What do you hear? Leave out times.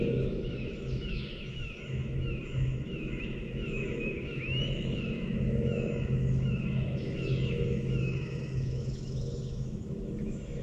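Dawn chorus of songbirds: many short chirping and whistled calls repeating over one another, over a steady low drone.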